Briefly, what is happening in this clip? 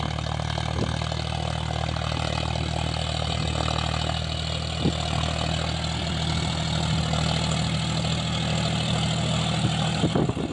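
John Deere 5045 D tractor's diesel engine running steadily under load while it pulls a rotavator tilling the soil.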